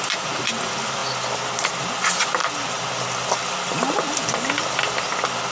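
Scattered light clicks and ticks of hands working a hardboard crossover board and its stiff component wire leads, with a short scrape-and-creak cluster about four seconds in.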